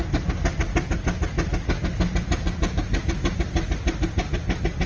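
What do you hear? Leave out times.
Old engine running: a dense, continuous mechanical clatter.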